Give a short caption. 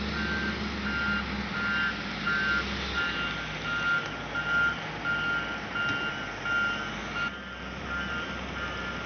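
Vehicle reversing beeper sounding a steady series of evenly spaced high beeps over a low, steady engine rumble.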